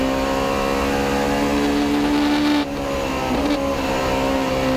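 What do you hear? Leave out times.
Race car engine heard from inside the cabin, revving hard at full throttle and repeatedly climbing and falling in pitch through gear changes and corners.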